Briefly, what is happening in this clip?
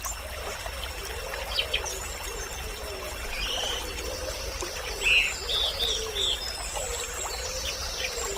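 Birds chirping and calling in short, scattered bursts over a faint steady hiss and low hum.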